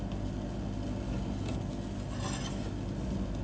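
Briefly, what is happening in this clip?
Metal spatula scraping and clicking against a steel ice cream cold plate as frozen ice cream is pushed up into rolls, in scattered short strokes over a steady low machine hum.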